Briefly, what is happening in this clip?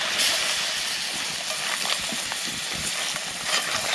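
Crayfish simmering in coconut milk in a cast-iron pan, a steady bubbling hiss.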